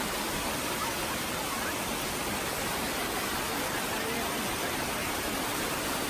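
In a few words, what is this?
stream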